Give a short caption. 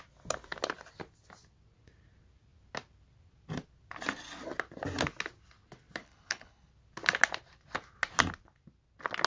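Plastic packaging bags crinkling and rustling as items are handled and lifted out of a cardboard box, in irregular bursts with short pauses between.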